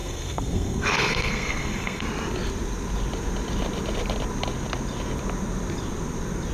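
A small bass splashing at the surface as it is lifted out of the water on a frog lure, about a second in, followed by a few light clicks of line and tackle handling.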